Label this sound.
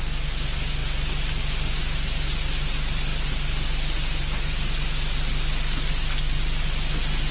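noise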